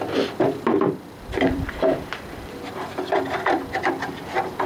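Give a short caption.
Tin snips cutting sheet-metal rain gutter in irregular, crunchy snips, mixed with metallic clicks and clanks as the gutter and a downspout outlet are handled.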